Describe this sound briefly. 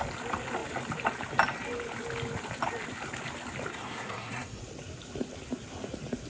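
Water pouring from a pipe into a pond, a steady trickling splash with a few light knocks mixed in.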